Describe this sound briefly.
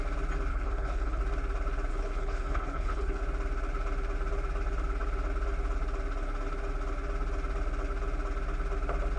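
A boat's engine running steadily, with a few light clicks over it.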